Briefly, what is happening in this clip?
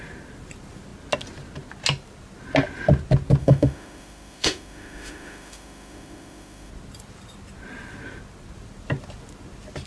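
Rubber stamps and craft supplies handled on a tabletop: scattered sharp clicks and knocks.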